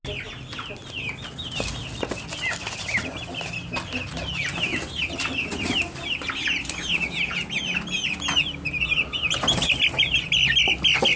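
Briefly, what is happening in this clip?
Young chicks peeping continuously, many short high calls overlapping one another.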